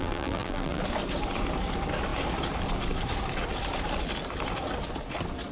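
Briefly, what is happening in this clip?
A 750-watt kit e-bike riding along a dirt trail: a steady rush of tyre and wind noise with low rumble, a faint thin whine from the electric motor, and a few small knocks.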